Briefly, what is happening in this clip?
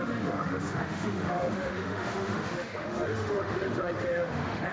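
Several dirt bikes' engines running and revving together during a motocross race, their overlapping pitches rising and falling continuously.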